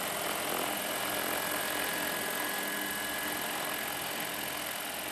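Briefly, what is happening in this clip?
Radio-controlled scale Bell UH-1 Huey helicopter in flight, its rotor and drive running steadily with a steady whine, mixed with the scale turbine sound played by an onboard sound system through speakers glued to the canopy fiberglass.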